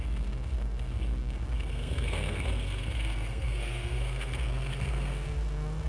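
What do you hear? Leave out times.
Wind rumbling on a helmet-mounted action camera's microphone as a skier glides slowly over packed snow.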